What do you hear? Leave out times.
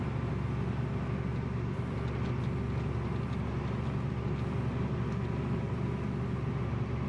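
Deutz-Fahr Agrotron MK3 150 tractor's six-cylinder 7.1-litre Deutz diesel engine running steadily while pushing a front snowplow through snow, heard from on board.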